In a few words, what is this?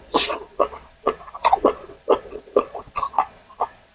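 chewing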